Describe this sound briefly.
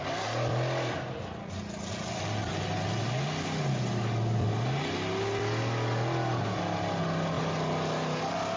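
A Chevy mega truck's engine revving hard under load in mud, its pitch swinging up and down again and again.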